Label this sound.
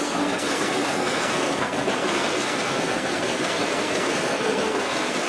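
freight train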